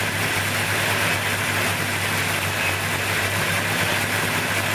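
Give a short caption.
632 cubic inch big-block V8 running on an engine dyno, idling steadily.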